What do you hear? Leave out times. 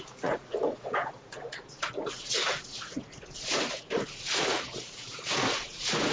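Trading card packs and cards being handled.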